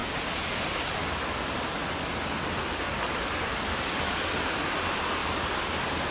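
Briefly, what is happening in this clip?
Steady hiss of light rain.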